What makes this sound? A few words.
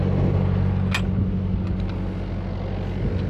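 welder engine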